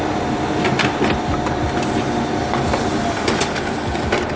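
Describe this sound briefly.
Brother MFC multifunction printer running a print job: a steady mechanical whir with a held whining tone and scattered clicks as the sheet is fed through and out into the tray.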